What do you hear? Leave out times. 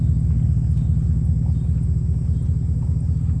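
A jon boat's outboard motor running under way beneath a broad rushing noise.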